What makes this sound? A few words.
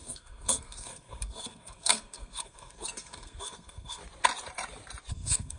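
wood shaving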